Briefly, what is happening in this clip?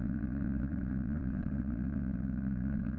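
BMW G650GS single-cylinder motorcycle engine running at a steady cruise, heard from a camera mounted on the bike, with wind and road noise. The engine note holds steady with only slight rises and falls.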